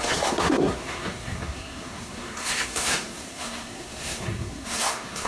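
Packaging being handled as a model-train starter set box is opened and its contents taken out: a sharp click about half a second in, then a few faint clicks and rustles.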